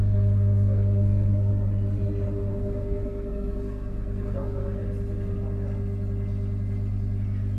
Lörick, Düsseldorf, Deutschland - Düsseldorf, Wevelinghoferstr, kybernetic op art objects
The sound of kybernetic op art objects of the private collection of Lutz Dresen. Here no.03 a small box with a moving metal form - here with voices in the background
soundmap nrw - topographic field recordings, social ambiences and art places
Düsseldorf, Germany, April 2015